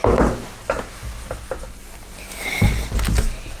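Knocks and clicks of felt-tip markers and hands on a table: one sharp knock just after the start, then scattered small clicks and a few low bumps.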